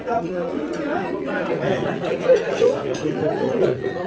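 Chatter of a roomful of diners talking over one another at their tables, in a large room.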